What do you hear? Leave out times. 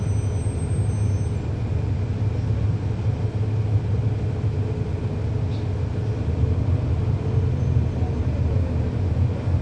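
Cummins ISL9 inline-six diesel engine of a 2011 NABI 40-SFW transit bus running, heard from inside the rear of the bus as a steady low drone with slight rises and falls in level.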